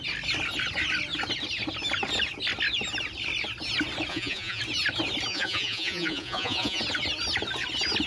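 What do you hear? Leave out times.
A crowded flock of young poultry calling nonstop: many short, high-pitched calls overlapping with clucking.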